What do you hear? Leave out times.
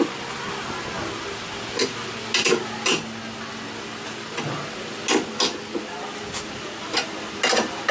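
Sharp clicks and clacks of metal hand tools and the scooter's hard plastic body panel being handled, coming singly and in quick groups of two or three at irregular intervals.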